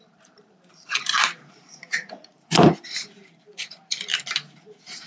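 Cardstock being handled and pressed into a box shape: short bursts of paper rustling and scraping, with one sharp knock on the table about three seconds in.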